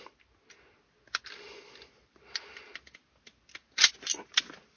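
Hand crimping pliers (wire cutters) closing on a small red insulated bullet connector to crimp it onto a wire: a run of sharp metallic clicks, with the loudest ones bunched together near the end.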